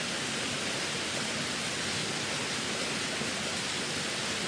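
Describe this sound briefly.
Small waterfall splashing down a rock face: a steady, even rush of falling water with no change throughout.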